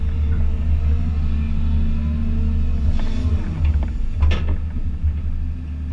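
Excavator's diesel engine running with a deep, steady drone, heard from the operator's cab as the boom and bucket work. Two sharp knocks stand out, about two-thirds of the way through and again near the end.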